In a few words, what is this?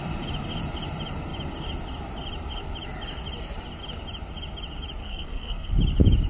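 jet engine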